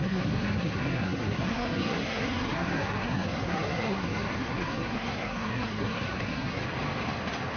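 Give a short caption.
Freight train of louvered box vans rolling past on the track.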